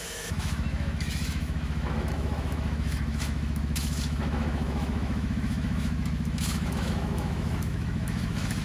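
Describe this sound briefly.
Small concrete mixer running, its motor humming steadily as the drum turns a batch of sand and cement, with scattered short knocks and scrapes over the hum.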